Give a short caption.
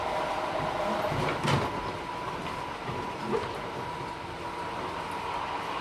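Running sound inside a JR 211 series electric train's motor car: the DC traction motors and gearing hum steadily under the rumble of the wheels on the rails.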